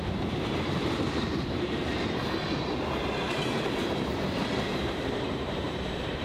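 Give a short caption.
Freight train of autorack cars and boxcars rolling past, a loud steady rumble with the wheels clicking over rail joints.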